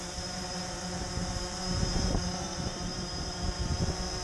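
DJI Phantom 3 Standard quadcopter hovering on its stock DJI propellers: the four brushless motors and props give a steady hum of several pitches with a higher whine above it.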